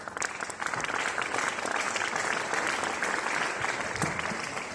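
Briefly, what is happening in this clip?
Audience applauding.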